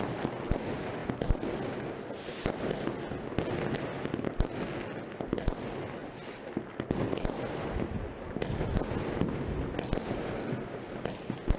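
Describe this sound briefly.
Fireworks going off.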